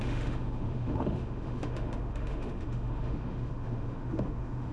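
Boat engine idling with a steady low hum, over water and wind noise.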